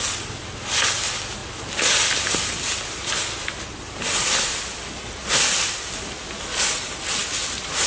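Dry, loose earth being scraped up and flung by hand, a gritty swish of scattering soil about once a second.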